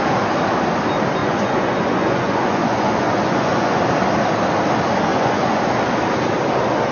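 Airliner cabin noise: a steady, even rush of engines and air.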